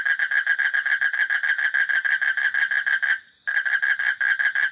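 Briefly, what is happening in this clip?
A toad calling in long, rapid pulsed trills.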